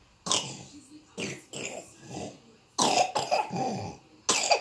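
A baby of about six months making short coughing and grunting sounds in repeated bursts, the longest run about three seconds in.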